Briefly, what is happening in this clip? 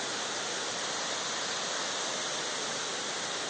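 Small waterfall cascades pouring into a pool: a steady, even rush of falling water.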